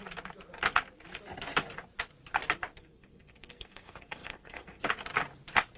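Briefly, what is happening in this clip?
Typing on a computer keyboard.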